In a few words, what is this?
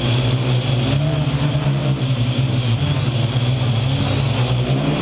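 drone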